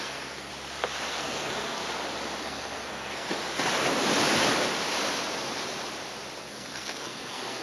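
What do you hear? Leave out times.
Sea waves breaking and washing up a sandy beach.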